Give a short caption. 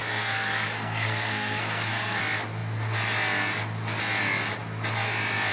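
Electric motor of a buffing machine running with a steady hum while a metal meat-grinder part is pressed against the spinning cloth buffing wheel.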